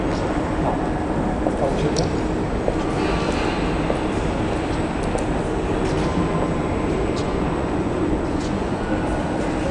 Rondo Kaponiera, underground tram station - tram station ambience
the tram station under Kaponiera traffic circle is a big, hollow, concrete space. Rather brutal space with a lot of reverberation. recorded on one of the platforms. the high-pitched sound comes from one of the ticket machines. escalator wail, traffic above, a few commuters passing by. (roland r-07)
Poznań, Poland, 15 March